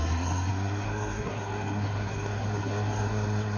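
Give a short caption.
Caterpillar D6R XL bulldozer's diesel engine working as the dozer pushes through felled trees and brush.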